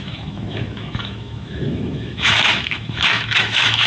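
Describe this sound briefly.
A large dog eating fried egg and bread, biting and chewing.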